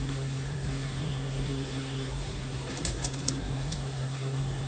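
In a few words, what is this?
lawn mower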